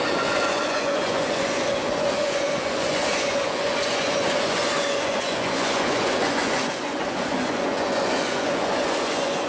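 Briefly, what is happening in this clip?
Double-stack container freight train rolling past, its cars' steel wheels clicking over rail joints in a steady rumble, with occasional faint high wheel squeal.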